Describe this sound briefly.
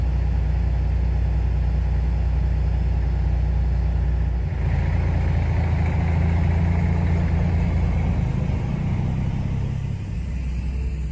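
Large diesel truck engine idling steadily.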